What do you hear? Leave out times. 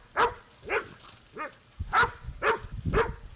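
Pig dog baying a goat.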